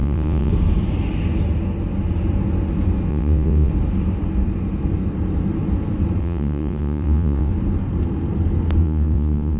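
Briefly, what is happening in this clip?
Car road noise heard from inside the cabin: a steady low rumble of engine and tyres.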